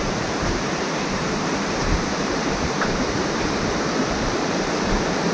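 Steady, even rushing of a waterfall, with a couple of faint ticks.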